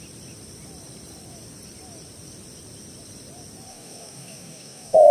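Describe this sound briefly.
Spotted dove cooing: two bouts of repeated coos.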